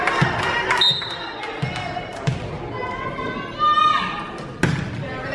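Volleyball rally: a volleyball being struck several times by players' arms and hands, each a sharp smack, the loudest about four and a half seconds in. Players and spectators call and shout throughout.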